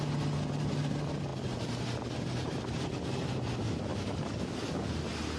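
Motorboat engine running under way, with the rush of the wake and wind buffeting the microphone. The engine tone sinks gradually over the first few seconds as the boat eases off, and a lower engine drone takes over near the end.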